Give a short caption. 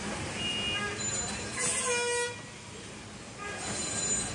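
Busy street background of voices and traffic.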